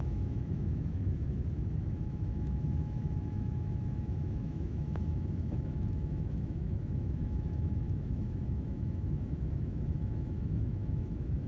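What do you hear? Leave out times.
Jet airliner cabin noise during takeoff: a loud, steady low rumble of the engines at takeoff power as the aircraft rolls down the runway, lifts off and climbs.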